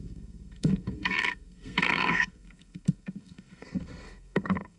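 Handling noise: the camera being set down and a LEGO minifigure and its pieces being handled. A few light clicks and knocks, with two short rustles in the first half.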